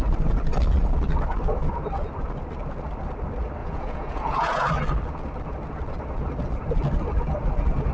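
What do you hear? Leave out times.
Steady low rumble of road and wind noise from a vehicle driving at highway speed.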